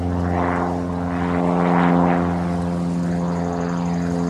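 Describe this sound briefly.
Cessna 172 Skyhawk flying overhead: its single piston engine and propeller make a steady drone of low, evenly spaced tones.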